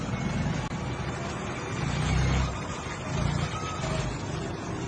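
A motor vehicle's engine running steadily amid street noise, with a brief dropout about a second in.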